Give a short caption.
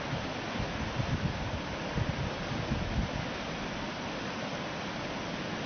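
Steady outdoor rushing noise of wind and moving water.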